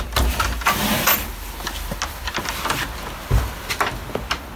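A door being opened and someone stepping through, heard as a string of light clicks and knocks over a faint low hum.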